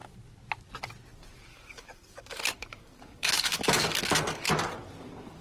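Rustling and scattered clicks of clothing, gear and dry reeds rubbing close to the microphone as a hunter moves inside a duck blind, with a dense burst of rustling and knocks about three and a half seconds in.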